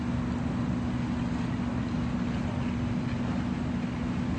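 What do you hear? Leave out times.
Fire apparatus engines running steadily, a constant low hum with no change in pitch.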